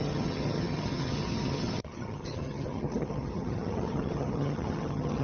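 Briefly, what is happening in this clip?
A steady hum with a low tone.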